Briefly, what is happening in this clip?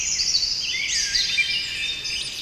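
Several songbirds singing at once, a dense chorus of overlapping warbling phrases with no break, over a faint steady hiss.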